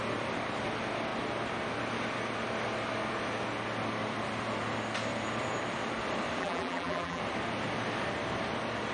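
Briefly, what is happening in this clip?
Steady drone of a large engine or heavy machine running, with a constant low hum.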